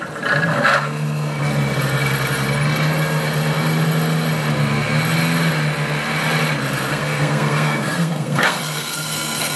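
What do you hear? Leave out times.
Diesel engines of tracked hydraulic excavators running under load, their pitch rising, holding and falling in long spells as they work, with a few short spells of high hissing noise.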